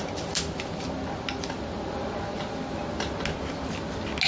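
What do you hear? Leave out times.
Small metal clicks and clinks of a hex driver and tiny screws being handled on the cylinder head of an OS FF-240 Pegasus model engine.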